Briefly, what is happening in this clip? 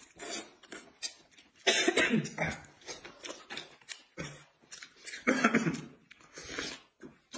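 Noodles being slurped from bowls of soup.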